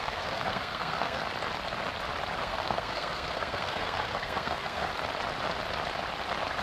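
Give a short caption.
Steady rain falling, a dense even hiss with no let-up.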